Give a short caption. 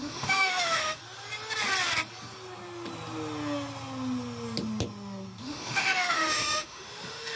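Small electric grinder with a spinning disc.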